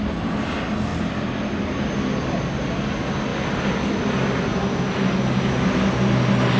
二二八和平紀念公園, Sanchong Dist., New Taipei City - Aircraft flying through
in the Park, Traffic Noise, Aircraft flying through
Rode NT4+Zoom H4n